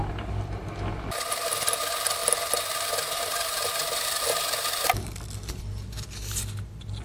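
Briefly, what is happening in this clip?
Metal lathe slowly turning a doorbell's electromagnet coil while its old wire is unwound and the paper layer beneath is peeled off.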